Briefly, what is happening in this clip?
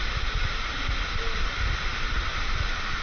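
Steady rush of a waterfall pouring into its plunge pool, with irregular low rumbles underneath.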